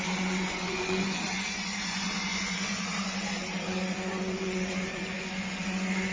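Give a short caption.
Concrete-pouring machinery running at a steady speed, giving a constant even hum.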